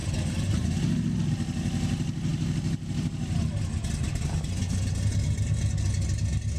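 Supercharged drag-car engine, its blower sticking up through the hood, running at a steady, loud idle with a rapid, uneven pulsing rumble.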